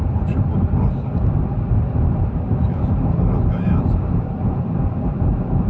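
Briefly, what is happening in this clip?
Inside the cabin of a Toyota Land Cruiser Prado 150 with its 2.8-litre turbodiesel, accelerating on the highway: a steady rumble of engine, tyres and wind that grows slightly louder as speed and revs climb.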